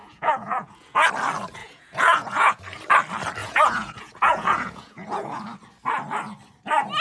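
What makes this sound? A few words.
puppy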